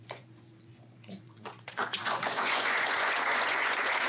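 Audience applauding: a few scattered claps, then about halfway through the room breaks into applause that builds quickly and holds steady.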